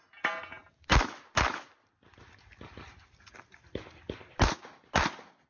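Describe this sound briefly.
Handgun shots fired by a competitor running a practical-shooting stage.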